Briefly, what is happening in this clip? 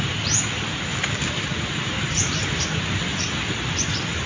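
A small bird chirping again and again.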